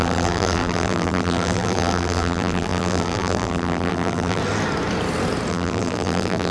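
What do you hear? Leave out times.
Steady outdoor background noise of road traffic, with a low rumble underneath.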